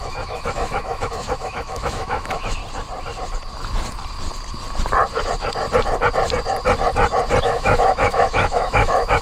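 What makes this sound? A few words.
dog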